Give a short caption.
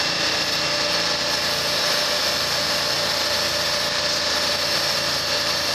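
The diesel engines of a 44 ft motor lifeboat running steadily at cruising speed, a constant mechanical drone with a thin steady whine. Water rushes and splashes along the hull as the boat runs through chop.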